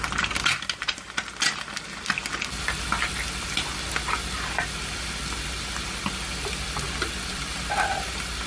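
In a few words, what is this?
tin can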